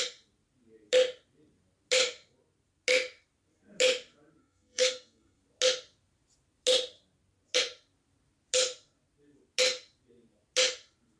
Sound effects > Objects / House appliances
TOONImpt-Samsung Galaxy Smartphone, CU Wood Bonks, Humorous Nicholas Judy TDC
Humorous wood bonks.